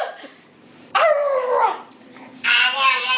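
High-pitched playful squeals and laughter in three bursts: short squeals that rise and fall at once, a long falling squeal about a second in, and a burst of laughter near the end.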